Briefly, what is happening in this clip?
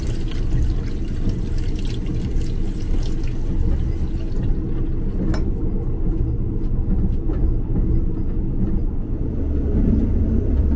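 A train compartment's low rumble.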